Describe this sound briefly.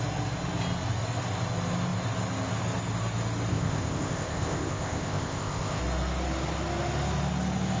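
Diesel engine of a single-car KiHa 120 railcar pulling away and accelerating, with a whine that rises in pitch.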